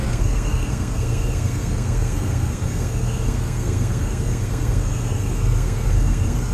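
Steady low mechanical hum of background room noise, with faint short high chirps recurring about once a second.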